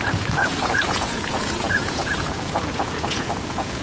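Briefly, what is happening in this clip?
Northern pintails calling: a string of short, high whistled notes, with small clicks and splashes of dabbling at the water's surface.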